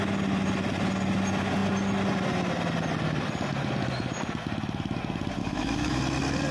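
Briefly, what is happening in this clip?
Caterpillar D6R XL crawler dozer's diesel engine running steadily as it works.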